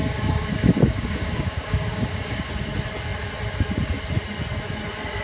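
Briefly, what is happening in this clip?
Electric multiple unit train running past and away: several steady whining tones over the rumble and knocks of its wheels on the rails.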